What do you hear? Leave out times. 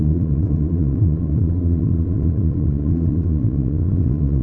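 Boeing 737-800 cabin noise through the takeoff roll and liftoff: the CFM56-7B turbofan engines running at takeoff thrust, a steady loud rumble with a faint high whine from the fans, heard from a seat over the wing.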